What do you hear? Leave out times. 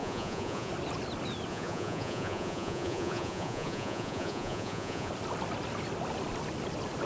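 River water flowing steadily along a pebble bank, a continuous even wash of water noise.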